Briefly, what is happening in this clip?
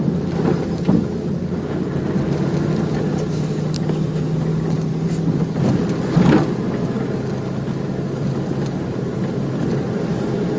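Off-road vehicle engine running steadily while driving over rough ground.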